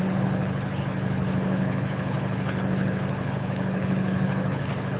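A steady, low engine hum, running evenly at idle.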